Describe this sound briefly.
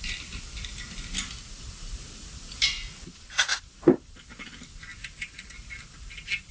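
10-32 hand tap being turned into a cam bearing pin hole of an LS engine block, giving a run of small irregular metal clicks and ticks as it cuts.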